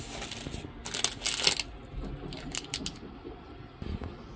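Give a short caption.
Clear plastic packet crinkling in a few short bursts as a hand handles it.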